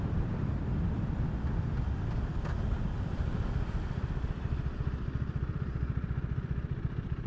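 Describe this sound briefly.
KTM RC 390's single-cylinder engine running hard at a steady high speed, mixed with heavy wind rush on the microphone.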